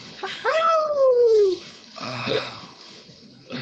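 A single drawn-out meow, rising sharply and then sliding down in pitch for about a second, followed by a short, lower voice sound.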